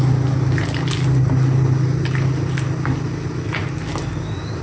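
Plastic ladle stirring coconut-milk gravy in a wok: soft liquid sloshing with a few light ticks of the ladle against the pan, over a steady low hum.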